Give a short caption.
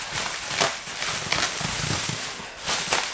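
Plastic bubble wrap being ripped and crinkled by hand, giving irregular crackles and snapping pops.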